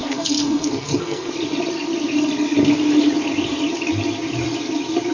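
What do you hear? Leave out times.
Bathroom sink tap running steadily.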